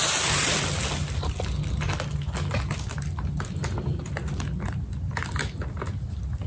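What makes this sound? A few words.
tissue paper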